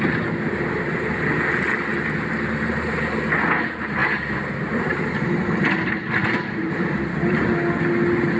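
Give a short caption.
Sany crawler excavator's diesel engine running steadily under load as it digs broken rock, with repeated knocks and clatter of stone against the steel bucket.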